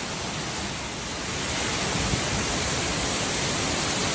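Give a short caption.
Rain falling steadily.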